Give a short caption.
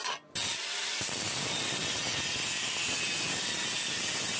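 Irregular sharp metal taps on a sheet-iron plate.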